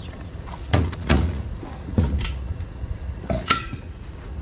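Scuba gear being assembled: a BCD strapped and fitted onto an aluminium scuba tank, giving a series of irregular knocks and clunks. A sharper knock near the end leaves a brief ring.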